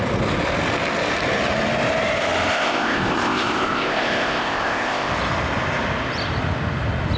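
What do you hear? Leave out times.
Renault Master box van driving past and pulling away down the street.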